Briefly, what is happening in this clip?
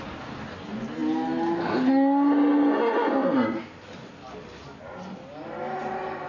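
A cow mooing: two long, loud calls.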